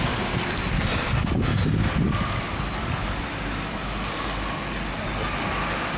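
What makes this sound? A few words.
wind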